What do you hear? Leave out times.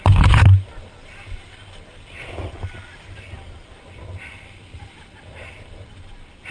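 Sharp knocks and clatters of abseiling gear on or against the helmet-mounted camera.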